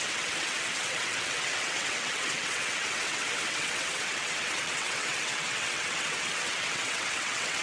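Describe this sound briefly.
Heavy monsoon downpour falling on corrugated tin roofs and wet ground.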